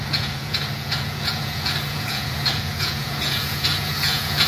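Stanier Black Five two-cylinder steam locomotive approaching under steam, its exhaust chuffing in an even beat of about two and a half to three chuffs a second and getting a little louder near the end, over a steady low drone.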